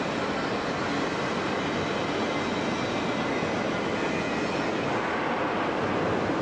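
Steady mechanical rumble and hiss of a launch cradle carrying a 70-foot aluminium yacht hull, winched along the steel rails of a marine railway.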